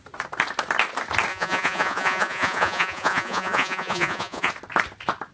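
Audience applauding. The clapping builds quickly and dies away near the end.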